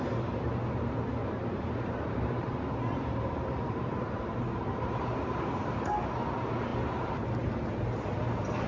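Steady background ambience of a large exhibition hall: an even rumble with a constant low hum, and one sharp knock about five and a half seconds in.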